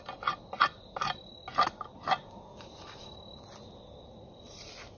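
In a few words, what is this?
hatchet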